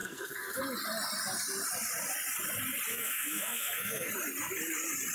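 Small waterfall splashing into a pool: a steady rush of falling water that swells about half a second in and then holds.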